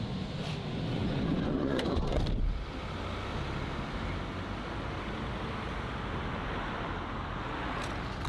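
Road traffic: cars and vans driving past on a town street, a steady tyre and engine noise that swells as vehicles pass. There are a few sharp clicks in the first three seconds.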